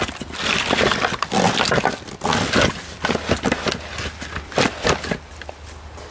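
Split birch firewood being bound with a rope: the rope rasping as it is pulled tight around the logs, the logs knocking and shifting, and frosty leaves crunching underfoot, in a run of irregular scrapes and sharp clicks.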